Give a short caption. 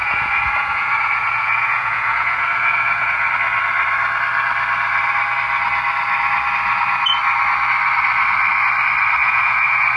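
HO scale F7 diesel locomotive model running on the layout: a steady, tinny mid-pitched drone with a light click or two.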